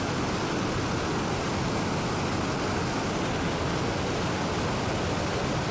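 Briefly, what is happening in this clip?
Mountain waterfall cascading over rocks in a narrow gorge: a loud, steady rush of water.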